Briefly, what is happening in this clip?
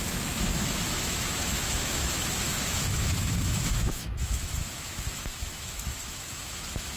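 Steady rain on roofs during a thunderstorm, growing slowly louder.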